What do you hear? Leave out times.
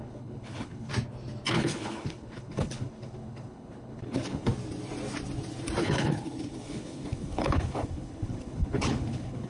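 Food-prep handling sounds.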